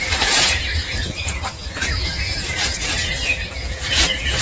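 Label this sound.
poncho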